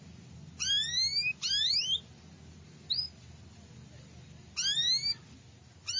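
Male canary calling 'cuit cuit': quick runs of rising chirps in short bursts roughly a second apart, with one lone chirp about two and a half seconds in.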